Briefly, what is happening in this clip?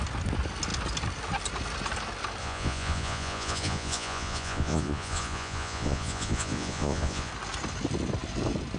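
Heavy diesel earthmoving machinery running steadily.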